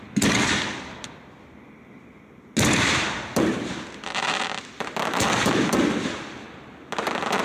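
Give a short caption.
Aerial fireworks shells bursting.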